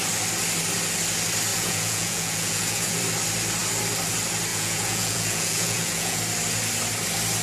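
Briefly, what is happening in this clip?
Electric overhead-drive sheep-shearing machine running steadily, its motor humming and the handpiece cutter buzzing as it shears through the fleece.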